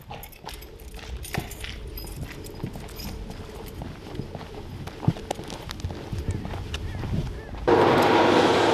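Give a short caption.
Scattered metallic clicks and clinks.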